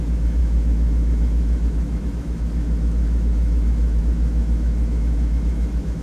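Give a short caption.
Avro Shackleton's Rolls-Royce Griffon V12 piston engines with contra-rotating propellers running on a ground run: a loud, deep, steady drone that swells and eases slightly.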